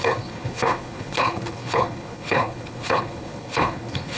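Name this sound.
knife chopping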